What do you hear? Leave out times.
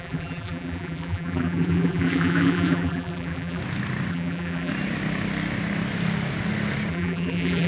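Road traffic.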